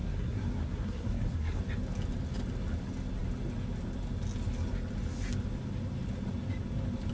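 Car driving at low speed: a steady low rumble of engine and tyre noise on the road, with a couple of faint ticks.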